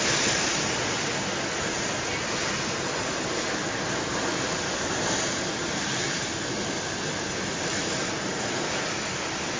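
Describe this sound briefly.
Storm surf breaking against a rocky cliff base: a continuous loud rush of churning seawater, surging each time a wave crashes in.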